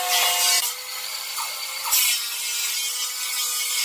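A power tool cutting wood, its motor giving a steady whine under short noisy cutting passes about half a second in and again around two seconds in. Just under a second in the whine thins to a single lower tone and the sound gets quieter.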